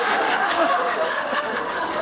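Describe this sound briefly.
A crowd laughing and chattering.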